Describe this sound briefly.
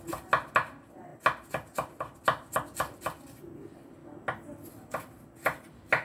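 Kitchen knife slicing fresh ginger into thin strips on a wooden cutting board.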